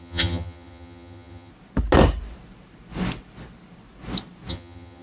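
Short plastic clicks and knocks as a disposable vape's battery-and-reservoir assembly is worked out of its plastic shell with needle-nose pliers; the loudest is a thump about two seconds in.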